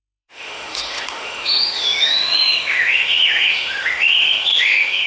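Birdsong: a run of quick chirping, sliding whistled notes that begins after a short silence, with two sharp clicks about half a second in, and cuts off abruptly near the end.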